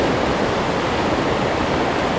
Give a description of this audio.
In the dock, sound of the waves, Zoom H2n MS +XY